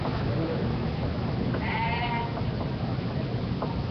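A short wavering vocal sound, most likely a person's voice, about two seconds in, over steady low room noise with a few faint clicks.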